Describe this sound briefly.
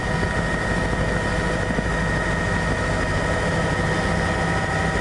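Helicopter in flight heard from inside the cabin: a steady loud rotor and engine drone with a fast low beat and a high steady whine.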